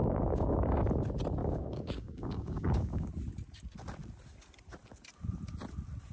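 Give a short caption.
Wind buffeting the microphone in gusts that swell and fade, with footsteps crunching on snow.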